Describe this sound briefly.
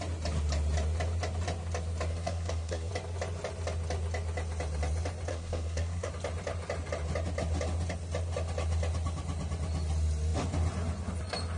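Excavator diesel engines running steadily under load, with a hydraulic rock breaker hammering at rock in rapid, evenly repeated strikes.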